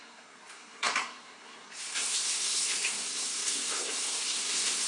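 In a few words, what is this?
faucet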